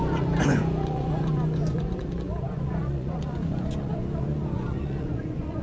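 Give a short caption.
An engine running steadily with an even low pulse, under faint background voices.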